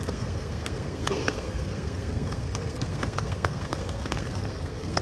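Footsteps on a city pavement over a steady low hum of street traffic, with many short irregular clicks and taps scattered through.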